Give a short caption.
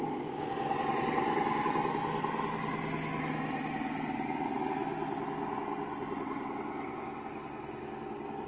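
Radio-controlled model Scania truck running with a steady engine sound.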